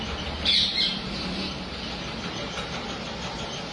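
A bird giving a short, loud two-part call about a second in, over steady background noise.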